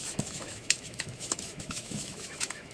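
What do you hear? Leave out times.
A sheet of printer paper being folded and creased by hand into a paper airplane: faint rustling and crinkling, with scattered short clicks as the folds are pressed flat.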